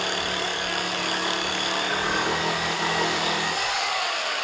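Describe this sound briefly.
Corded electric jigsaw running steadily while cutting through a steamed Douglas fir board.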